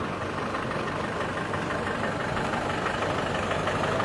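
Engine of a police four-wheel-drive pickup truck running as it moves slowly toward and past, growing gradually louder as it approaches.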